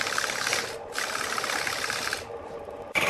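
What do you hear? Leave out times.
Lathe tool cutting into a large spinning wooden blank: a rough, steady shaving noise as chips are torn off, broken off by short silences many times over.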